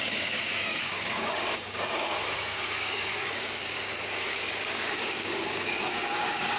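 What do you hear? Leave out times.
Water from a garden hose spraying onto a car's alloy wheel and tyre, a steady hiss and splatter as the mud is rinsed off.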